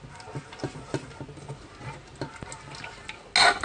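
Kitchen cookware handled on a stovetop: faint small knocks and scrapes, then one sharp, loud clatter of a saucepan or utensil with a brief ring about three and a half seconds in.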